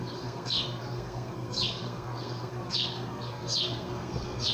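A small bird chirping repeatedly: five short, quick falling notes about a second apart, over a faint steady low hum.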